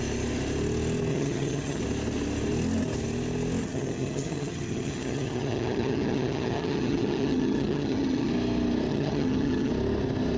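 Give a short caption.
ATV (quad bike) engine running while being ridden over a dirt trail, its pitch rising and falling with the throttle.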